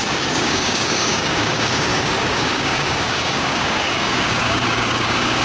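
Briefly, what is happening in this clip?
A procession of diesel farm tractors, vintage and modern Case IH and New Holland among them, driving past close by one after another, engines running steadily.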